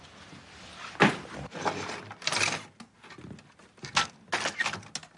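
Rustling and short knocks as a book is pulled out of a backpack and set down on a wooden table; the loudest knock comes about a second in.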